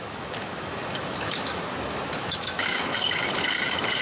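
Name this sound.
woodworking tool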